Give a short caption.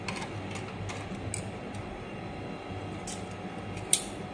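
Metal tongs clicking against a ceramic plate and a wire grill grate as grilled pork chops are lifted onto the plate.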